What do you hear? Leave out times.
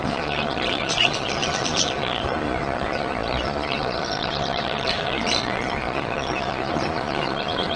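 Eurasian coot chicks peeping: many short, high chirps, closely spaced and uneven, over steady background noise.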